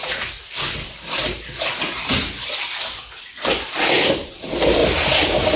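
Floor mop sloshing and splashing in a bucket of dirty mop water, in uneven bursts that grow louder and more continuous near the end.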